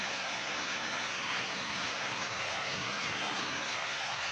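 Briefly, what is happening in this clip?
Sound decoder of a Roco H0 model of an ÖBB class 1044 electric locomotive, playing a steady, unbroken hiss of the locomotive's cooling blowers (the noise behind its nickname "Alpenstaubsauger") with a faint low hum beneath.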